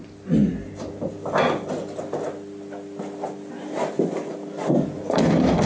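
A bundle of thin oak strips being set down and shuffled on a wooden workbench: a cluster of wooden knocks and clatter about five seconds in, after a few scattered knocks earlier. A steady low hum runs underneath.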